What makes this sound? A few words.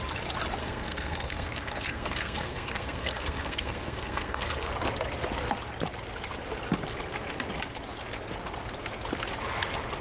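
fountain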